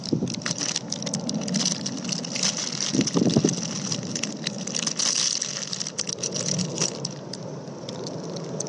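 Foil-paper burger wrapper crinkling and crackling as it is handled, in many quick crackles, over a steady rush of wind and surf.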